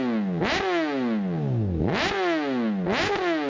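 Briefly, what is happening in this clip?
Honda CBR1000RR inline-four engine through a LeoVince titanium full exhaust, revved hard in a run of about eight quick throttle blips, each rising sharply and falling back.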